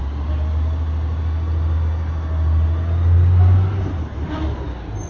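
Garbage truck engine running with a deep low rumble that builds to its loudest about three and a half seconds in, then eases off as the truck moves along the street. The truck is a McNeilus ZR refuse truck on a Crane Carrier LET2 chassis.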